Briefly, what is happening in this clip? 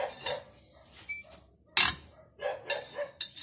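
A dog barking in short repeated bursts, mixed with clinks of metal hand tools.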